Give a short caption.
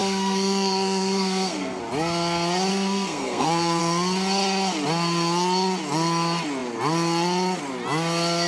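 HPI Baja 5SC RC truck's small two-stroke gasoline engine, with a chainsaw-like buzz.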